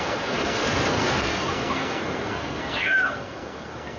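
Ocean waves surging against the shore: a wash of surf that swells to a peak about a second in and then ebbs. A short high call, falling at its end, sounds about three seconds in.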